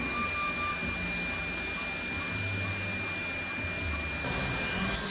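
Operating-room sound during irrigation of the nose in surgery: an even hiss with a steady high thin tone, then a loud hissing rush near the end, typical of surgical suction drawing off the irrigation fluid.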